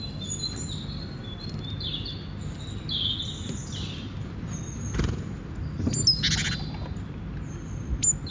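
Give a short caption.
Small birds chirping in many short, high calls throughout, over a faint low background hum. A few sharp clicks from handling the plastic battery holder and parts.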